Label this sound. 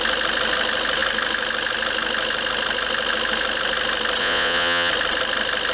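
diesel engine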